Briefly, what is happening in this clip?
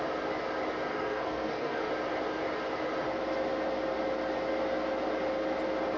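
Steady whirring hum with a few held tones, heard inside the cab of a Conrail SD60M diesel-electric locomotive: the unit's machinery running at idle.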